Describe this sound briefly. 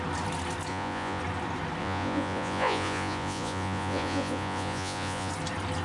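Water running from a rubber hose into a deep sink and splashing over a cat carcass as it is rinsed and turned by hand.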